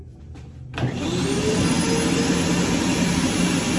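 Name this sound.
vacuum motor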